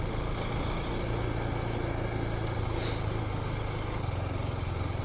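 2018 Husqvarna Svartpilen 401's single-cylinder engine running steadily at low speed as the bike is ridden, a low, even hum whose note drops slightly about four seconds in.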